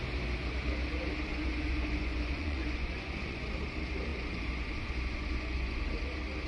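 Tow truck's engine running steadily as its crane lifts an ATV off the street.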